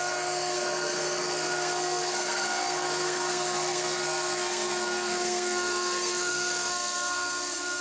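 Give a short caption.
Electric RC helicopter (Align T-Rex 500 in an EC 135 scale body with a four-blade rotor head) running, a steady high motor and gear whine with rotor noise.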